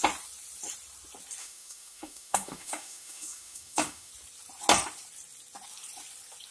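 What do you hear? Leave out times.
Wooden spatula stirring and scraping thick masala with boiled eggs around a frying pan: irregular scrapes and knocks against the pan, over a faint sizzle.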